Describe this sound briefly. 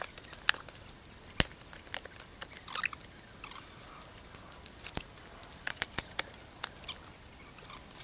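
Dry twigs and small sticks being snapped and handled while a fire is laid: irregular sharp cracks and crunches.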